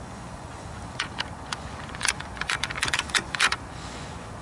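Sako S20 bolt action being worked by hand: a series of sharp metallic clicks and clacks, scattered at first, then quicker and louder near the end.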